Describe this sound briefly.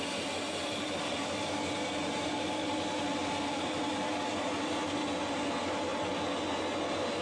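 Fish feed extruder line running.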